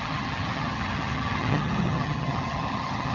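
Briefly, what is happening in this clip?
Versatile DT620 track tractor running steadily under load while pulling a 32-row White 9900 corn planter through the field, with a steady high whine over the engine noise.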